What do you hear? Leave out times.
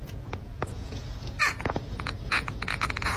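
Chihuahua growling: a few faint short yips.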